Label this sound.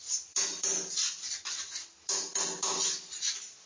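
hammer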